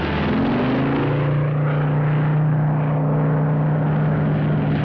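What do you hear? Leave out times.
Propeller airplane engines running loudly through stunt flying, their pitch rising and falling several times as the planes dive, climb and swing past.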